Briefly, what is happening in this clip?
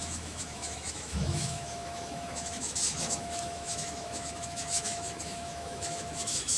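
A pen writing on a sheet of paper: faint, irregular scratching strokes.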